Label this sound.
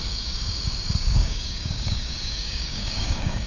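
oxygen hiss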